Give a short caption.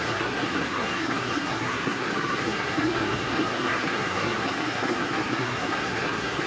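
Pot of chickpea-and-potato curry boiling on the stove: a steady hiss with a low hum under it.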